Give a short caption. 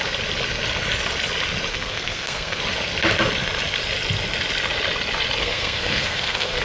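Chicken drumsticks deep-frying in a large wok of hot oil, a steady bubbling sizzle with fine crackling.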